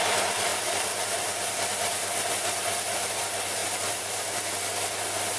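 Combination belt-and-disc sander running steadily, with the end of a plywood block held against its sanding belt.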